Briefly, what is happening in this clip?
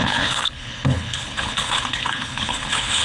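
A paper packet being handled and opened, rustling and crinkling.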